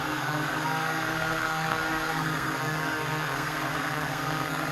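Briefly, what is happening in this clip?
Hexacopter's six electric motors and propellers humming steadily, heard up close from the aircraft itself. Many pitches drift up and down together as the motors keep changing speed.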